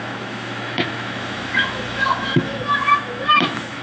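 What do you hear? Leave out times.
A handful of single sharp clicks from a computer mouse and keyboard, about five in all, spaced irregularly, as a shape is copied, pasted and moved on screen.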